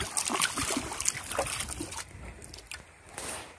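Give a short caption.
Paddle strokes splashing and water slopping against the hull of a small canoe, with many short splashes and knocks.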